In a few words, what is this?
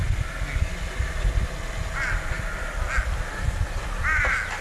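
bird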